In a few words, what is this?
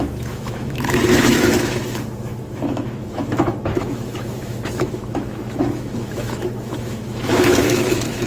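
sponge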